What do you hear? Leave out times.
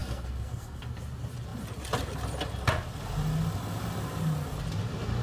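Automated side-loader garbage truck's diesel engine running with a steady low drone, with a few sharp knocks.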